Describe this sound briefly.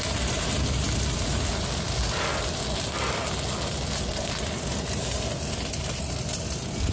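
Meat and vegetables sizzling steadily on a small camping griddle, with scattered clicks and scrapes of a metal utensil stirring the food on the griddle.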